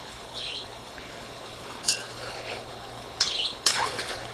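A metal spoon turning pieces of pork in a metal pot, scraping and knocking against the pot a few times, over a faint steady sizzle of the pork browning in the pot.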